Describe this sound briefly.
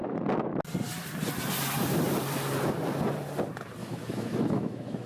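A rally car passing close at speed and driving away.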